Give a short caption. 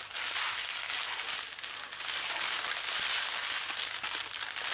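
Thin plastic bags of diamond-painting drills and their clear plastic packaging crinkling and rustling as they are handled, in long stretches broken by a few short pauses.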